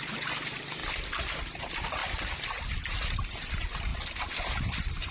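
Irregular wet clicks, flicks and small splashes from a basketful of live prawns jumping against a wet net while a hand picks through it.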